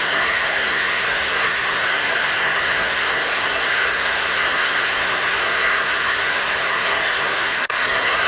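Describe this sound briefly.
Radio static: a steady hiss like an untuned radio.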